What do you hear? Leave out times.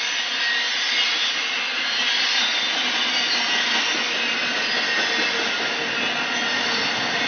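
Intermodal freight train passing, its flatcars loaded with semi-trailers.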